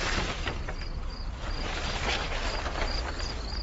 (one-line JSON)
{"title": "path of seasons, vineyard, piramida - wind unfolds scroll books", "date": "2014-05-30 17:04:00", "description": "unfolded book, attached to the vineyard wires, wind playing them, another scroll lying in high grass", "latitude": "46.57", "longitude": "15.65", "altitude": "309", "timezone": "Europe/Ljubljana"}